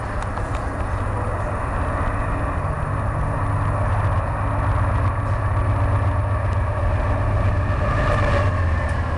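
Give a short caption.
Passenger train passing close by a station platform at speed: a loud steady rush and rumble of wheels on rail, with a deep low rumble as it comes in and the rush peaking as the cars sweep past.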